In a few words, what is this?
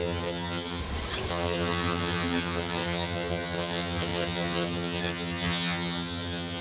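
freight train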